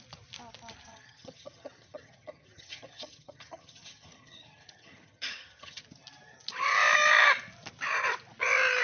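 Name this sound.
chicken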